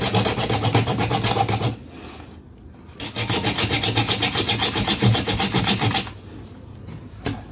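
Small hand hacksaw cutting into the plastic casing of a pen-type pH meter in quick, even back-and-forth strokes. The sawing stops twice, for about a second a little after one and a half seconds in and for about two seconds near the end, when a couple of light knocks are heard.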